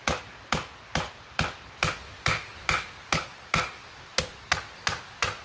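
Batoning: a wooden baton strikes the spine of a First Edge 5050 knife in a steady run of sharp knocks, a little over two blows a second, driving the blade down through a thick round of hardwood on a chopping stump. There is one slightly longer gap about two thirds of the way through.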